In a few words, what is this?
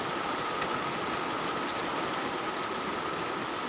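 mechanical hum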